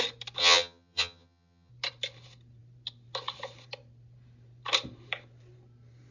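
Irregular clicks, taps and scrapes of makeup brushes and products being handled and dabbed onto the face, in several quick clusters that stop about five seconds in, over a faint steady low hum.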